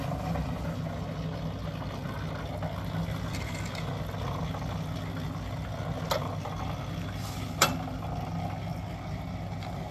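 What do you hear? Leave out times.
Portable drum concrete mixer running with a steady low hum. Two sharp knocks come late on.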